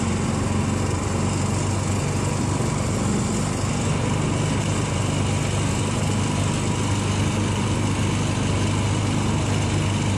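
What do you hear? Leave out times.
Karakat, a homemade all-terrain vehicle on big low-pressure tyres, with its engine running steadily at an even pace while it drives along a dirt track, heard from the driver's seat.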